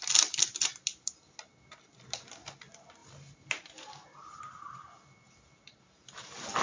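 Plastic packaging of an earphone headset crinkling and clicking as it is handled, a quick run of crackles at first, then a few scattered clicks, and a short rustle near the end.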